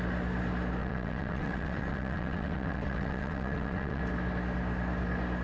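Monarch 10EE toolroom lathe running steadily with its spindle turning, a constant hum with a thin high whine above it, while a hand file is held against the spinning screw thread. The lathe is running back in reverse after a thread-cutting pass.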